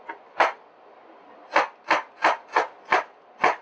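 Chef's knife chopping a purple onion on a cutting board: a single chop about three-quarters of half a second in, then a run of six quick chops at about three a second.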